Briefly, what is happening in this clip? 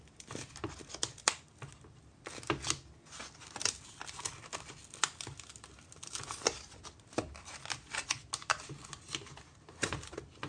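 Hands handling a plastic ice-bottle mold: rubber bands pulled off, hard plastic parts clicking, scraping and rustling.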